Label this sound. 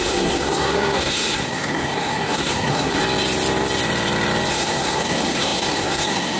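brush cutter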